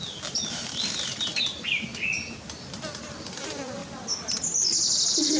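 Small birds chirping with short high calls that rise and fall, then a fast, high, evenly pulsed trill lasting about a second and a half, beginning about four seconds in.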